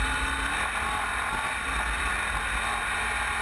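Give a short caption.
Onboard sound of a wingless sprint car's engine at racing speed on a dirt oval, its pitch rising and falling over and over as the driver gets on and off the throttle through the turns, over a heavy low rumble.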